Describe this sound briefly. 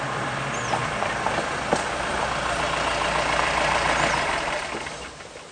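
A motor vehicle engine running.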